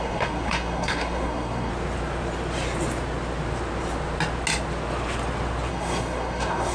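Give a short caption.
Eating sounds from a meal of jajangmyeon with a metal fork.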